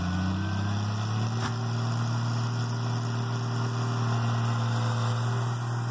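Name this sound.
feller buncher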